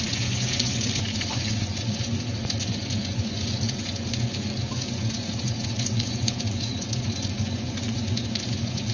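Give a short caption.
Squid, potatoes and corn sizzling in a hot sandwich maker pan on a gas stove: a steady sizzle with fine crackles, over a low steady hum.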